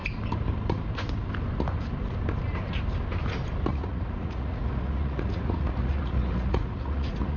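Tennis rally: sharp pops of racket strings striking the ball, about three seconds apart, with fainter ball bounces, over a steady low rumble.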